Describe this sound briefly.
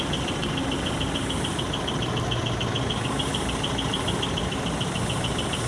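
Steady low engine rumble from the ships and harbour craft.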